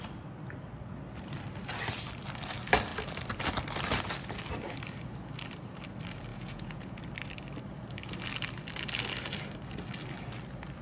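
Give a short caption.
Clear plastic bag crinkling and crackling in irregular bursts as it is handled, holding a sprue of grey plastic model-kit parts.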